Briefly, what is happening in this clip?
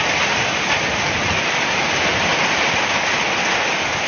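Heavy rain pouring down in a storm, a steady hiss with slight swells as wind gusts through the trees.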